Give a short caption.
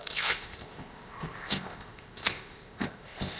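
A strip of paper label tape being handled and pressed onto a hard plastic tool case: about half a dozen short crackles and taps.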